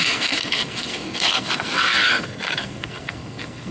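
Paper rustling and scraping as a small card is slid out of a paper pocket in a handmade paper journal. It comes in several short bursts over the first three seconds, the loudest about one and a half seconds in, then a few light ticks.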